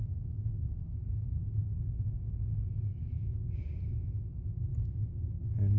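Car driving: a steady low rumble of engine and road noise. Near the end a man's voice starts up over it.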